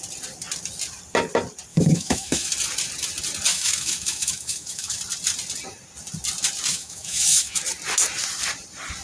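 Garlic salt shaken from a plastic shaker over buttered bun halves: a fine, irregular patter and rattle of granules, with two knocks about one and one and a half seconds in.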